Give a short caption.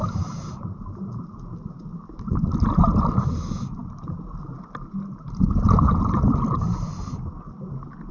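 Scuba diver breathing through a regulator underwater: a short hiss on each inhale.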